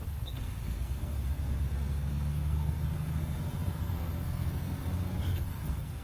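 Truck's engine running steadily while driving, heard from inside the cab as a low, even drone with road noise.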